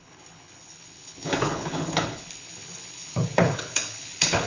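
Diced speck hitting hot oil in a frying pan and sizzling, the sizzle starting about one and a half seconds in. From about three seconds in come several sharp clatters as the pan is handled.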